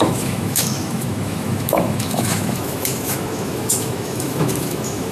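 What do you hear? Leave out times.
Small knife nicking and peeling the dry papery skins off small red onions, with scattered sharp clicks and faint crackles over a steady low background noise.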